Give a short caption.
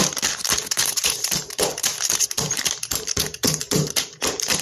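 Persimmons being squashed by hand inside a plastic zip-top bag: rapid, irregular crackling and clicking of the plastic as it is pressed and kneaded.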